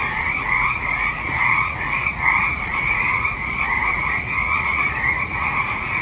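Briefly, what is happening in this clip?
A dense, unbroken chorus of many frogs calling at once, their calls massed at two pitches, one higher and one lower: a spring frog chorus.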